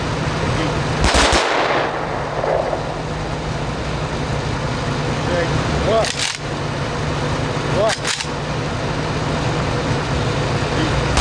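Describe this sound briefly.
Sounds of battle.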